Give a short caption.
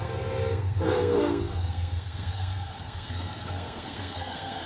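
Amtrak GE P32AC-DM locomotive's air horn sounding a chord in three blasts.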